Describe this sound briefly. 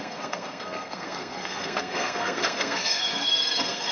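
Railroad tank cars and a covered hopper rolling slowly by, wheels clicking and clacking over the rail joints with intermittent thin wheel squeal.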